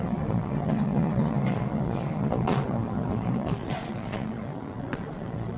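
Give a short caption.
Handling sounds: a few sharp clicks and taps.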